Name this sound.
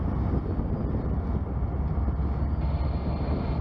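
locomotive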